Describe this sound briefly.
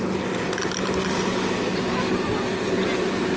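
Boat engine running steadily with a low hum, over wind and water noise.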